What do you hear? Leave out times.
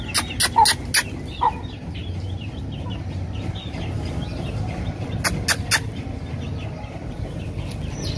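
Aseel hen clucking softly around her chicks.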